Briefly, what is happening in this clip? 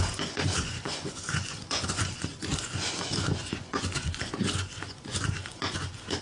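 Kitchen handling noises.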